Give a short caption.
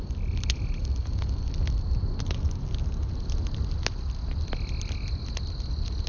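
Campfire burning: logs crackling and popping over a low rumble.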